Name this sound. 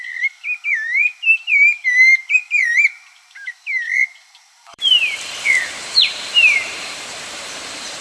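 songbird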